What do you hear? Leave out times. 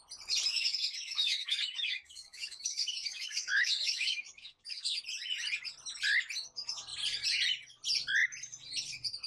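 Many aviary parrots chirping and chattering without a break, in busy high-pitched calls with short rising notes and occasional squawks.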